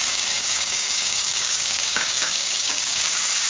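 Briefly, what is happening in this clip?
Chopped ginger, green chillies and garlic sizzling in hot oil in a kadai: a steady frying hiss.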